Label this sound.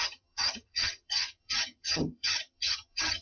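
ratchet wrench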